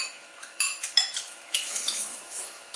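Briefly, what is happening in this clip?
Spoons and chopsticks clinking and scraping against soup bowls while a family eats: a scattered run of sharp clinks, a few of them ringing briefly.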